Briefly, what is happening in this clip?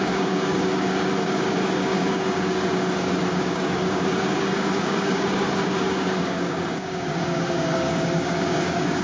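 UAZ-469 off-roader's engine held at steady, raised revs under load as the vehicle climbs a snowy, icy slope, its pitch drifting only slightly.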